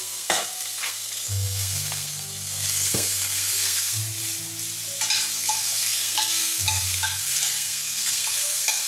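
Pieces of fish sizzling as they fry in butter in a stainless steel pan, stirred with a metal spoon that clinks against the pan a few times.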